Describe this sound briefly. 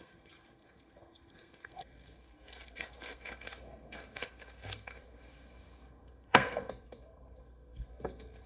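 A pug crunching dry kibble, with small clicks against its raised ceramic bowl, over a faint steady hum.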